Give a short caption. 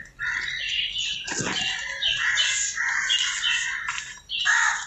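Birds calling throughout, many short chirps and calls overlapping.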